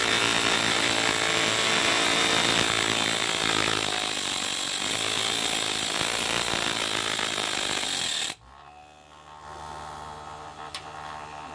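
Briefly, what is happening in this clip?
Small hand-held rotary tool (mini drill) with a thin cutting disc running at high speed, a loud motor whine whose pitch shifts slightly.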